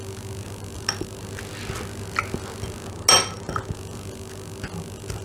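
A metal spoon stirring sliced onion and dill in a ceramic bowl, with light scrapes and clicks and one sharp clink against the bowl a little over three seconds in.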